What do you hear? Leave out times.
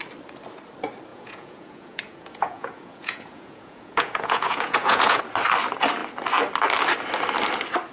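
Hands working a plastic motor mount and wires into a foam model-plane fuselage. First a few small clicks.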